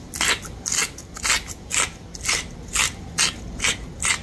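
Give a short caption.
Salt grinder being twisted over a slow cooker.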